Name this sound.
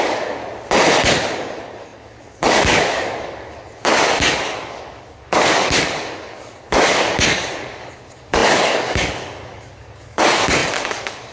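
firework cake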